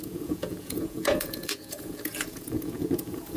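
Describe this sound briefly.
Wood fire crackling in a Cubic Mini wood stove: irregular sharp snaps.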